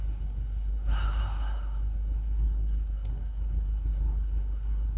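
Steady low rumble of the 2022 Subaru BRZ's flat-four engine idling, heard from inside the cabin. About a second in, the driver lets out one long breathy sigh.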